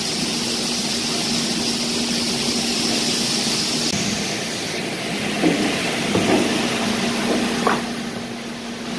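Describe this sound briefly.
Scattered knocks and rustles of packages being handled and shifted, over a steady hiss and a faint low hum.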